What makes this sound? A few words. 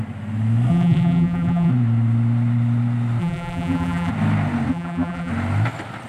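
truck engine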